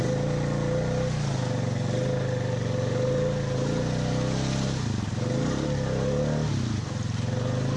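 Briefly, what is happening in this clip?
A Honda ATV's single-cylinder engine is worked hard through deep mud and water, its revs rising and falling over and over, with a steady whine over the engine note.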